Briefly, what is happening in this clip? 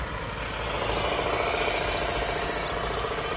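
Simulated truck diesel engine sound played by an ESP32 sound controller through the speaker of a 1/14 scale RC Mercedes Actros tractor truck.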